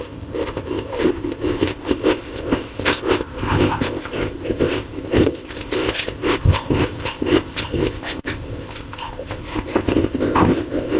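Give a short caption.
Close-up crunching and chewing of frozen ice balls dusted with matcha powder, a dense run of crackling bites throughout.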